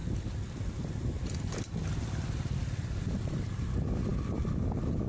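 Wind buffeting the microphone of a moving bicycle, with a steady low rumble of tyres on the concrete road and two sharp clicks about one and a half seconds in.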